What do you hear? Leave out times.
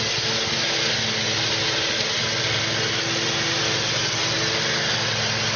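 2002 Exmark 52-inch Turf Tracer HP walk-behind mower's Kawasaki FH500V V-twin engine running steadily as the machine is driven across grass.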